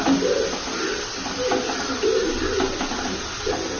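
Wheat-dough biscuit pieces sizzling steadily as they deep-fry in hot oil, with a few light knocks of a metal skimmer stirring them in the pan.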